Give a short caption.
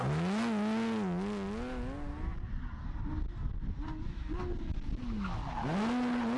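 Porsche 997 GT3 rally car's flat-six engine at full race pace: the revs drop and climb back several times through corners.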